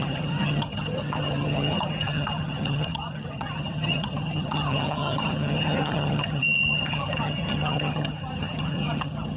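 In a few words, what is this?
voices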